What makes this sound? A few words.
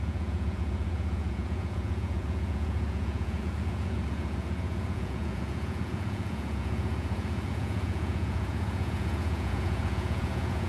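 train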